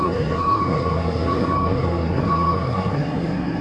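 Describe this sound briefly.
JCB telehandler's diesel engine running steadily.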